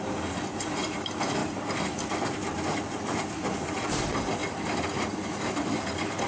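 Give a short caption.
Miele Distinction 3000 front-loading washing machine tumbling a small cottons load on its main wash: the drum turns steadily while the wet laundry drops and knocks irregularly inside it.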